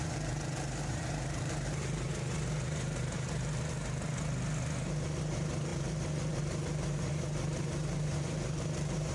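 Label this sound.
boat engine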